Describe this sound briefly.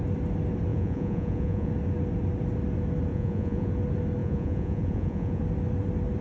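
Cabin noise of an Airbus A319-112 in flight with flaps extended: a steady, loud roar of airflow and its CFM56 engines, with an engine hum holding one pitch that drifts up very slightly.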